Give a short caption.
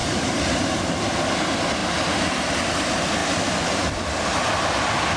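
Storm waves breaking and washing up over a shingle beach.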